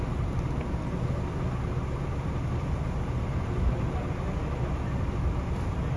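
Coach bus engine idling at the kerb: a steady low rumble.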